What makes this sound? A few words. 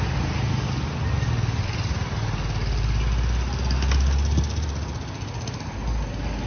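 road traffic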